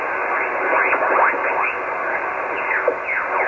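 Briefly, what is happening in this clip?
Yaesu HF transceiver receiving the 40 m band in lower sideband while the dial is tuned.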